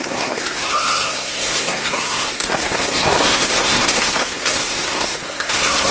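Cordless drill or screw gun whining in short runs, its pitch rising as it spins up, holding, then dropping, with clicks and a rasping stretch in the middle, typical of driving screws into a steel stud frame.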